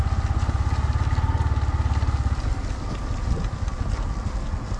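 Yamaha motorcycle engine running in third gear at low speed on a rough gravel track, with a steady, even pulse. The low engine pulses fade about halfway through, and the sound cuts out for a moment near the end.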